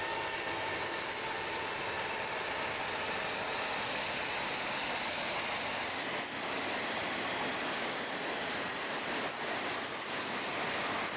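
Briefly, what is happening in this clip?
BNSF freight train rolling past: a loud, steady rush of steel wheels on rail from the passing freight cars.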